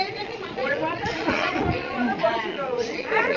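Several people talking at once in overlapping chatter, no one voice standing out.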